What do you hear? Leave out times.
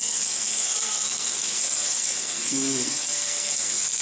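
Flour-dredged galunggong (round scad) frying in hot oil in a pan, a steady sizzle; the flour coating keeps the oil from spattering much.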